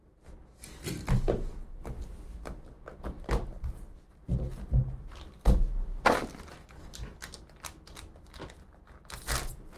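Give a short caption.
A sealed black cardboard trading-card box being handled and opened by hand: the seal tearing, the lid and foam insert handled, and plastic wrapping crinkling, with scattered sharp clicks and knocks.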